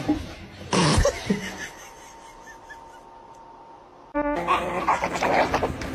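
A sharp thump about a second in, then quieter room sound. About four and a half seconds in, two young pugs start play-fighting over a toy, with dog noises and scuffling.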